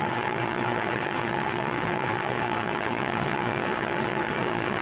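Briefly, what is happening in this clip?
Steady electrical or mechanical hum with a constant hiss and a few fixed tones, unchanging throughout.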